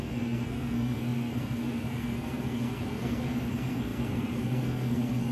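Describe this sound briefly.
Steady low electrical hum of a grocery store's refrigerated display cases and air conditioning, two even droning tones that do not change.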